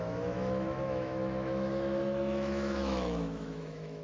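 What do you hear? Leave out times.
Drag race car's engine at full throttle on a pass down the strip, holding a high steady note.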